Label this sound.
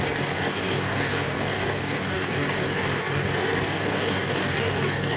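washing machine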